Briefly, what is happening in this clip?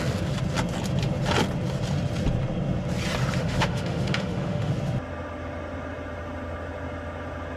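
A steady low mechanical hum runs under scattered clicks and rustles from kitchen prep: a cardboard box of cooking sheets handled and a sheet laid on the cutting board.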